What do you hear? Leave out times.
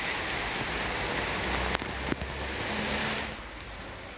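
Steady hiss of rain falling, over a low rumble of street traffic, with a few sharp taps.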